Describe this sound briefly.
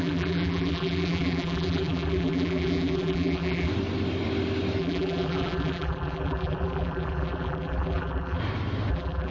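Freight train rolling along the rails: a steady low rumble of locomotives and cars with faint wheel clatter, gradually growing quieter.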